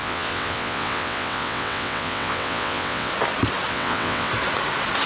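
Shallow woodland creek running over stones: a steady rushing hiss, with a couple of soft knocks a little under three and a half seconds in.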